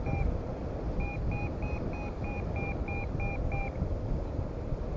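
Paragliding variometer beeping in short beeps: a couple near the start, then a steady run of about three a second that stops a little past the middle. This is its climb tone, signalling that the glider is rising in lift. Wind rushes on the microphone underneath.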